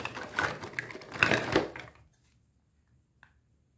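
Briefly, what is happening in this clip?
Hook-and-loop (Velcro) fastening on toy cutting-fruit halves being ripped apart and pressed together, in a series of short ripping tears with pauses between.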